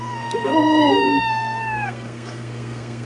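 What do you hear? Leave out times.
Kittens meowing: a few short rising-and-falling meows.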